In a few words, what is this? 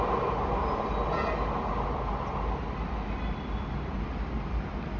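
train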